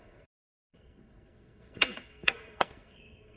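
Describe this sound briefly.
Wooden practice swords striking each other in sparring.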